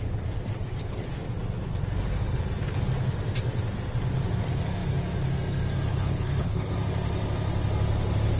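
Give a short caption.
Heavy wrecker truck's diesel engine pulling up a steep, winding grade, heard from inside the cab.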